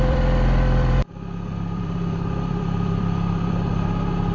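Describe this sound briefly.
Boat's outboard motor running steadily as it pushes the boat along.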